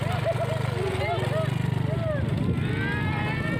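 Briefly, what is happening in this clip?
The small engine of a Suzuki underbone motorcycle pulling a passenger sidecar runs steadily as it is ridden over rough dirt. Children's voices call out over it throughout.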